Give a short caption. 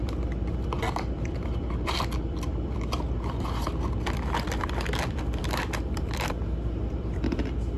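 Cardboard cereal box being handled and opened, its plastic inner bag crinkling, in scattered bursts of papery rustles and crackles over a faint low hum.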